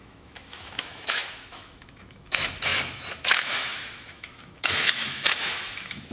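Cordless impact driver hammering in several short bursts, then a longer run about four and a half seconds in, as it drives home the bolt of the engine's cam chain tensioner.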